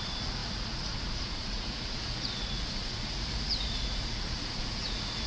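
A bird calling four times, each call a short high whistle that falls in pitch, over a steady low rumble and hiss.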